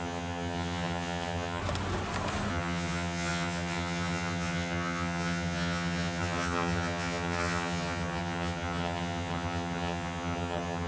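Steady low drone of vehicle engines and road traffic.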